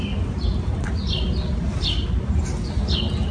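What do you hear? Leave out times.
Small songbirds chirping in quick, repeated short calls.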